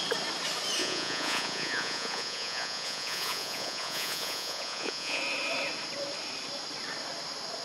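Steady outdoor insect chorus, a constant high buzzing, with a few faint clicks and a brief short call about two-thirds of the way through.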